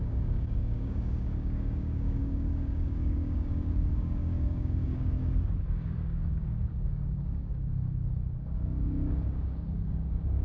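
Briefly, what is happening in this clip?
Royal Enfield Meteor 350's single-cylinder engine running through its stock exhaust, heard from the saddle while riding. It is a steady, loud note whose engine speed rises and falls a few times along the way.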